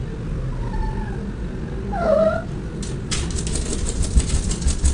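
Domestic cat meowing: a couple of faint meows, then a louder one about two seconds in. After that comes a fast run of scratchy clicks.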